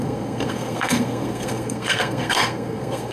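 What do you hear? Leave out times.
A KA-BAR knife being worked into a hard Kydex sheath: several short scrapes and clicks of blade and handle on hard plastic.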